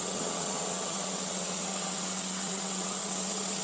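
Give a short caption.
CNC machining centre's spindle running and machining an aluminium profile: a steady high-pitched whine over grinding cutting noise.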